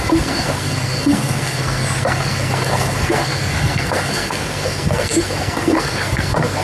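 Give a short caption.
Small lake waves lapping close by in soft, irregular splashes.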